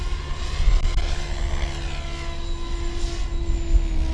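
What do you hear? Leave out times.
Electric SAB Kraken 580 RC helicopter flying 3D manoeuvres: its motor and main rotor whine, the pitch falling and rising as it swoops past and the head loads and unloads.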